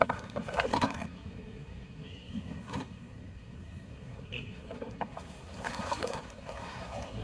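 A cluster of knocks and clatter against a plastic bucket, as a snakehead fish is dropped into it among plastic bottles. Splashing of wading steps through shallow water follows about five seconds in.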